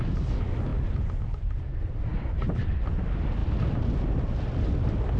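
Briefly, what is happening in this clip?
Wind buffeting a skier's camera microphone as a steady loud low rumble, with skis scraping and thudding through chopped-up powder snow in short hissing bursts.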